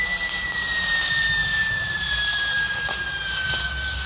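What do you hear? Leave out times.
Spinning firework wheel on a castillo, hissing as it throws sparks.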